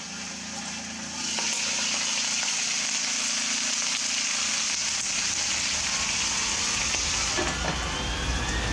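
Whole rock cod frying in an electric frying pan: a steady sizzle that grows louder about a second in, with small pops and crackles.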